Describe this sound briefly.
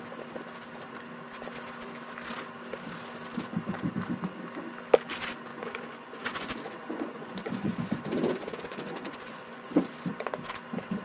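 Leather paddock boot being handled and cleaned by hand on a towel: irregular scrapes and rubs with occasional light knocks.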